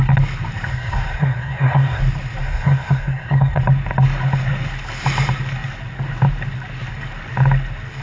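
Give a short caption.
Sounds aboard a boat under way: irregular knocks and slaps over a steady low hum.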